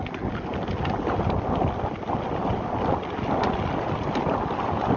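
Mountain bike riding fast downhill on a dirt trail: wind rushing over the camera microphone with the tyres rumbling over the ground, and scattered short clicks and rattles from the bike over bumps.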